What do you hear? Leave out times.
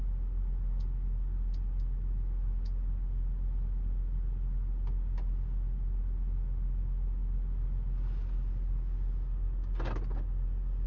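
BMW X5 on the move: a steady low rumble of engine and tyres on the road.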